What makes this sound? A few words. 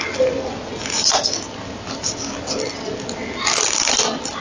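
paper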